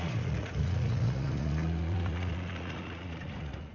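Lada 2107 (VAZ-2107) sedan driving past close by. Its engine rises in pitch over the first second as it accelerates, then runs steadily and fades toward the end.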